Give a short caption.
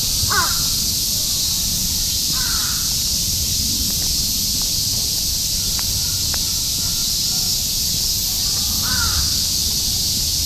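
Crows cawing, harsh calls in runs of three to five with single calls between, over a steady hiss of rain.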